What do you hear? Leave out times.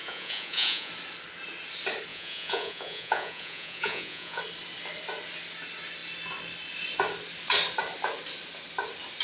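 A spoon stirring food frying in a pot.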